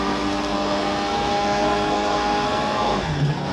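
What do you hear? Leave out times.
Skoda Favorit Group A rally car's four-cylinder engine running hard at high revs, heard from inside the cabin over road noise.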